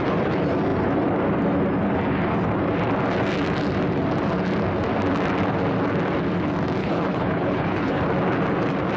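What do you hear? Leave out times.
Steady jet engine noise from Sukhoi Su-35S fighters flying over in formation, their twin AL-41F1S afterburning turbofans running at a constant level with a droning tone through it.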